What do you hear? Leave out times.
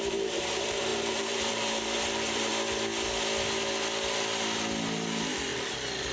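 Electric power tool cutting.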